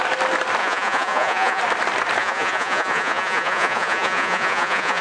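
Audience applauding: dense, steady clapping from a full house.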